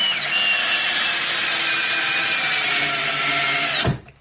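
WORKPRO 12V cordless drill boring into a block of wood: a steady motor whine over the bit cutting through the wood, its pitch sinking slowly as it works under load. About four seconds in the trigger is released and the motor winds down and stops.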